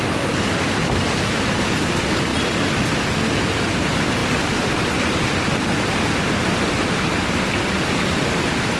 Pl. des Vosges, Paris, France - AMB PARIS EVENING PLACE DES VOSGES FOUNTAINS MS SCHOEPS MATRICED
This is a recording of the famous 'Place des Vosges' located in the 3th district in Paris. Microphones are pointed in the direction of the water fountains. I used Schoeps MS microphones (CMC5 - MK4 - MK8) and a Sound Devices Mixpre6.
22 February 2022, 18:45